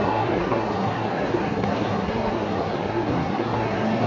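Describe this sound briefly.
Steady background din of a busy railway station.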